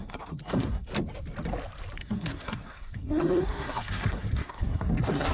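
Water splashing and lapping with scattered knocks and rustles as a gill net is hauled by hand over the side of a small wooden boat.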